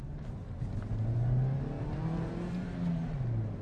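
Ford Ka+ 1.2-litre four-cylinder petrol engine heard from inside the cabin, pulling away from a standstill with its throttle controller in race mode. The revs climb, drop at an upshift a little past three seconds in, then hold steady as the car pulls on.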